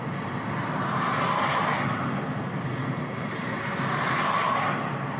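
Steady road and engine noise heard from inside a Renault car's cabin while it drives at speed, swelling slightly twice.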